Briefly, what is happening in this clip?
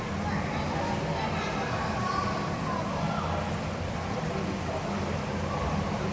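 Indistinct voices of adults and children in an indoor swimming pool hall, over a steady low hum.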